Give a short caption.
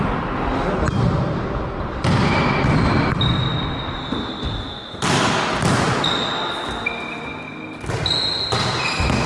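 Volleyballs being struck and bouncing on a gym floor, a series of sharp smacks and thuds echoing in a large hall, with short high squeaks of sneakers on the floor now and then.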